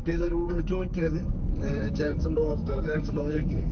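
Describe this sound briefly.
A man speaking over the steady low rumble of a car cabin while driving, with engine and road noise under his voice.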